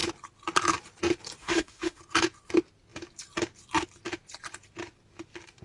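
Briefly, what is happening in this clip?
Hard clear ice crunched and chewed between the teeth, a long run of sharp cracks and crunches, busier in spells.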